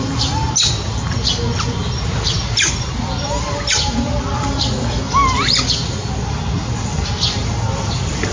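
Short, sharp, high-pitched animal chirps and squeaks, four loud ones a second or two apart. One near the middle sweeps upward in pitch. Fainter chirps come between them, over a steady low outdoor rumble.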